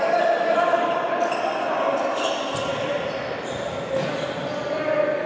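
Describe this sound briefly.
Basketball game in an echoing sports hall: the ball bouncing on the court among players' and spectators' voices calling out.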